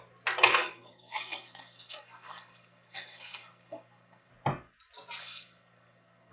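Plastic top loaders and their cardboard box being handled: bursts of rustling and light clattering, with one sharp knock about four and a half seconds in.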